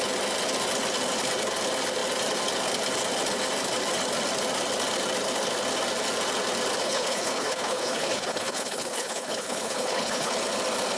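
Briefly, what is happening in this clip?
Benchtop drill press running steadily as a small drill bit is fed through a brass plate.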